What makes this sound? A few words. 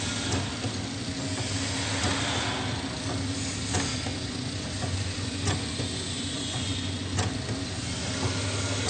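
packaging machine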